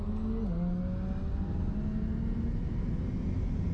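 Tesla Model S Plaid at full acceleration at high speed, heard inside the cabin: heavy wind and road noise with a steady low hum and a faint electric-motor whine slowly rising in pitch as the speed climbs.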